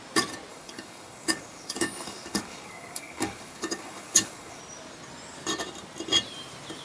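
Small hand tool scraping and ticking against the aluminium cylinder block of a Kawasaki 500 twin while cleaning up the inside passage between the bores: irregular sharp metallic clicks, one or two a second, over a faint scrape.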